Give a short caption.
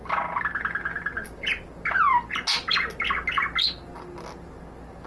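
Budgerigar warbling: a long run of fast chattering, squeaky notes and sharp clicks.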